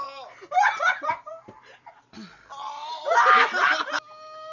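Several young men laughing and shrieking, with a loud outburst about three seconds in and one held high vocal cry near the end.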